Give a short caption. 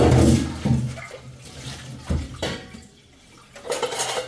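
Water running from a tap into a stainless-steel sink in several separate stretches, with glasses and dishes knocking as they are washed.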